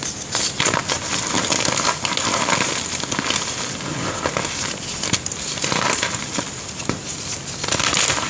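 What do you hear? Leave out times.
Blocks of reformed gym chalk crushed and crumbled in bare hands: a steady run of irregular dry crunches and crackles as the chalk breaks apart into powder.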